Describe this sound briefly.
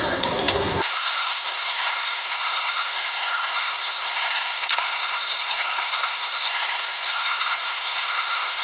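Plastic mould parts and a screwdriver handled and knocked together as a silicone tyre is pried out of a 3D-printed mould, giving a few sharp clicks and taps.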